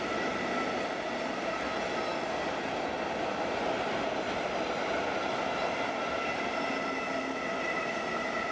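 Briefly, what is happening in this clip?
Long freight train of tank-container and container wagons rolling steadily past, the wheels running loudly over the rails. Several steady high ringing tones sit over the running noise throughout.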